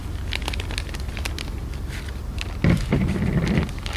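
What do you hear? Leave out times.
Plastic zipper storage bag rustling and crinkling as it is handled and sealed by hand.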